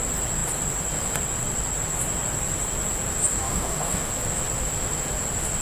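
A steady, high-pitched tone held on one note without a break, over low background hiss, with a few faint soft ticks.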